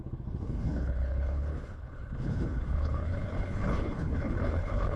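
Hero Xpulse 200 4V's single-cylinder engine running as the motorcycle rides off-road, getting louder about two and a half seconds in.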